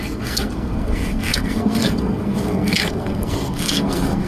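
A knife scraping and slicing between the scaly skin and the flesh of a snakehead fillet as the skin is cut away, a short sharp rasp about every half second to second. A low steady hum runs underneath.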